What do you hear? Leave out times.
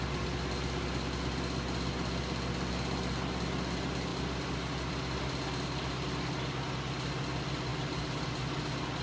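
Homemade magnet engine rig running on its battery-powered electric motor, with its DC generators turning: a steady mechanical hum.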